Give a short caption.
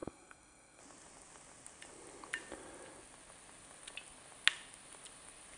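Battered walleye pieces frying in hot oil: a faint, steady sizzle with a few sharp clicks. Soft wet squishes come from batter being worked by hand.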